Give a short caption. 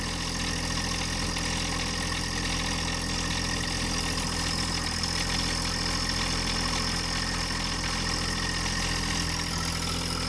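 John Deere 1025R's three-cylinder Yanmar diesel idling steadily just after being started.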